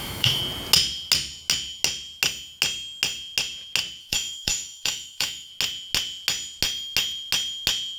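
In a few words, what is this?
hammer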